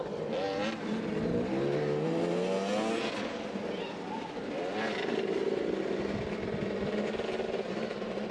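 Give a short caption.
Several motoball motorcycles revving and running at once, their engines rising and falling in pitch as the riders accelerate and slow around the pitch.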